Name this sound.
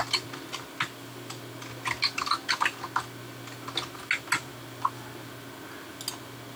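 clicks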